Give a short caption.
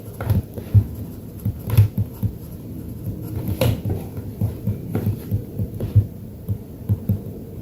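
Stylus tapping on a tablet's glass screen during handwriting.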